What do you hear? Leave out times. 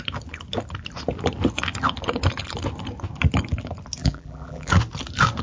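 Close-miked chewing of raw tuna sashimi.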